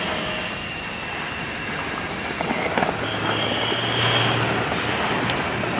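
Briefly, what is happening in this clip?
Breathing-apparatus mask and demand valve hissing as the wearer breathes air from the cylinder.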